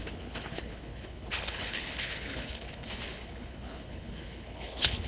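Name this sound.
dry leaves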